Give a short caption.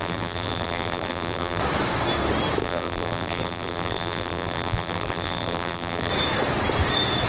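Tropical night chorus.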